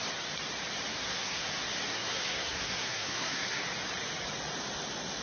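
Steady, even rushing of a waterfall's falling water.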